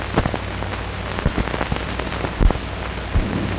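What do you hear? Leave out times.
Steady hiss and low hum of an old film soundtrack, with a few scattered sharp clicks and pops at irregular intervals.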